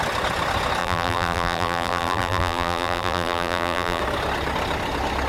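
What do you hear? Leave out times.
Scania R tractor unit's diesel engine idling steadily, a continuous low rumble.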